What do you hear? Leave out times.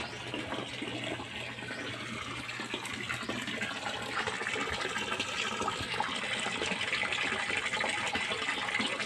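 Water running steadily from a pipe into a fish pond, splashing and gurgling.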